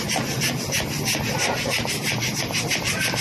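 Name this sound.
rubbing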